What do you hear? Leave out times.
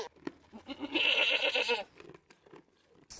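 A run of separate animal recordings.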